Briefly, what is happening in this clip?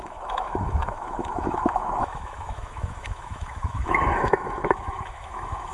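Muffled underwater sloshing and gurgling from a camera held below the surface, with scattered small clicks and knocks.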